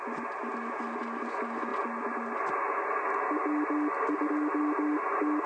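Shortwave transceiver speaker audio on the 15-metre band: a hiss of band noise, cut off above the receiver's passband, with Morse code (CW) signals keyed as low tones. One station sends in the first half and a slightly higher-pitched one after, while the hiss grows slowly louder.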